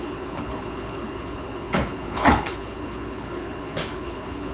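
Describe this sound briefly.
Scattered knocks and clicks as parts of a dismantled old vacuum cleaner are handled.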